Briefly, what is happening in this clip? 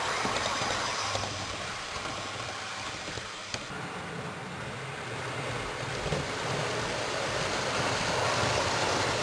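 Model railway train running along the track, a steady whirr of its motor and wheels on the rails that swells as the train nears and fades as it draws away, several times over.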